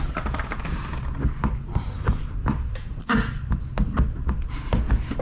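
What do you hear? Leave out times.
Plastic squeegee working wet paint protection film on a car bumper: scattered soft taps and clicks.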